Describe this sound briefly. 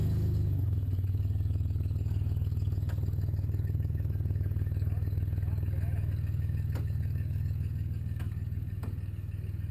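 An antique Jeep's engine crawling closer over trail rock, growing steadily louder.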